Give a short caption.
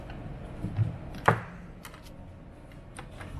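Scattered light clicks and taps of hard objects being handled.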